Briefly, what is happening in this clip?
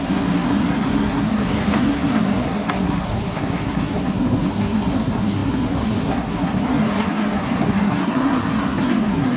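Aquarium filter or pump running with a steady low hum, under a faint wash of water noise.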